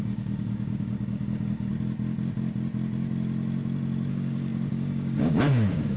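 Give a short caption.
Motorcycle engine recorded from the rider's own bike.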